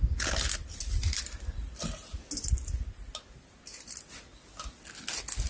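Fresh green tea leaves and mugwort rustling and crinkling softly as they are handled out of a stainless-steel strainer and dropped into a ceramic teapot, in scattered irregular bits.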